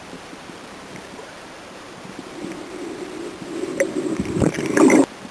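Muffled underwater water noise at a submerged camera as a Murray cod thrashes right against it. A low swirl of water builds, then a sharp click and two loud knocking, rushing bursts come about three and a half to four and a half seconds in, cutting off suddenly.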